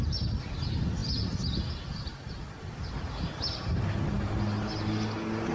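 Small birds chirping in short repeated bursts over a low outdoor rumble, with a steady low hum from about three and a half seconds in that stops near the end.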